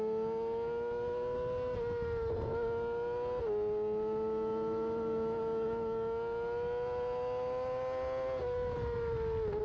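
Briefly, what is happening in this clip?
2008 Yamaha R6's inline-four engine through an Akrapovic exhaust, running high in the rev range under way: a loud, high-pitched howl that rises and falls gently, with brief dips in pitch several times.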